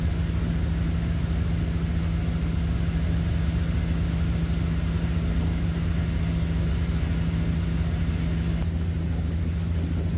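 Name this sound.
ferry engine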